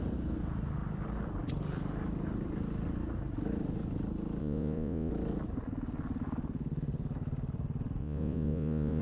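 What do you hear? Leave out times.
KTM EXC enduro motorcycle engine running under the rider with changing throttle.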